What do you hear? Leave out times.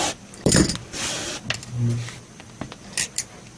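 Handwork noises on a kilim under repair: a few sharp clicks of a small metal hand tool and short rustles of wool and cotton yarn being pulled across the weave.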